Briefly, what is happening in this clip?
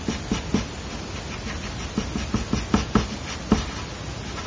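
Pencil drawing on paper.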